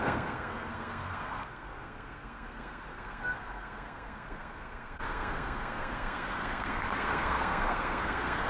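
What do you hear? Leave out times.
Road traffic on a busy city street: a steady rush of passing cars.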